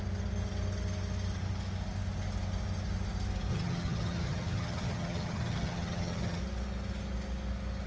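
A motor or engine running steadily nearby: a low, even drone with a constant hum that holds without a break.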